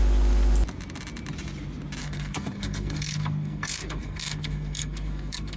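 A steady hum cuts off abruptly about a second in. Then a ratchet wrench with a 10 mm socket clicks in short bursts, with scattered single clicks between them, as it loosens a bolt on a hose-support bracket.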